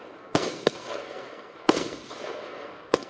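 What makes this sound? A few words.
fireworks cake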